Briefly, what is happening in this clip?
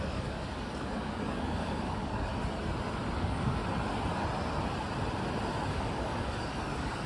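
Busy city road traffic: cars, buses and trucks passing close by in a steady wash of noise.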